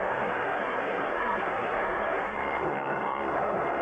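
Steady drone of a Quicksilver ultralight's engine in cruise flight, heard thin and narrow as if through a headset. A steadier low hum joins it about three seconds in.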